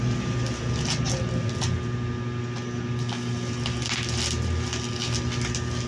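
Plastic bubble wrap crinkling and crackling in short, irregular bursts as it is handled and pulled open, loudest about four seconds in, over a steady electrical hum.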